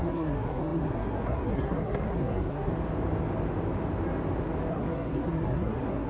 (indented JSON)
{
  "title": "Very loud air conditioning in the foot tunnel under Cannon street station, Cousin Ln, London, UK - Very loud air conditioning under Cannon Street Station",
  "date": "2022-05-17 12:28:00",
  "description": "Another tunnel for the Thames footpath and another loud air conditioning outlet. It is always dry and homeless people sleep here. It is beside the Banker riverside pub, very popular at lunchtime and a couple of historic cannons (guns) are placed incongruously nearby. Typical City of London juxtapositions. Tourists and joggers pass by.",
  "latitude": "51.51",
  "longitude": "-0.09",
  "altitude": "10",
  "timezone": "Europe/London"
}